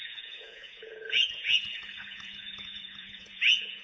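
African wild dogs giving short, high, rising squeaky chirps, two in quick succession and then a third a couple of seconds later, over a steady high hiss.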